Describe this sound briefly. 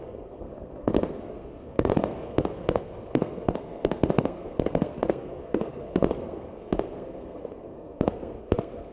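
Aerial fireworks bursting: a fast, irregular run of sharp bangs, often several in quick succession, each with a short echoing tail, broken by a couple of brief lulls.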